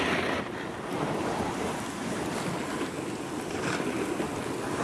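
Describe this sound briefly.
Wind rushing and buffeting against the microphone, a loud steady roar that rises and falls in gusts.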